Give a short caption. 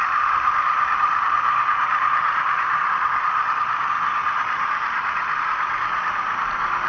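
HO scale model train running along the track, heard close up: a steady whir from its motor, gears and wheels on the rails.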